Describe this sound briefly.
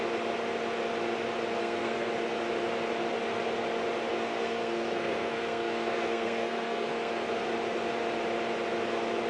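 Steady machine hum made of several held tones over an even hiss, unchanging throughout.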